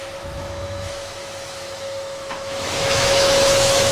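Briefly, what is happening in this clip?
Lit insecticide fumigation cartridge burning: a steady whistle.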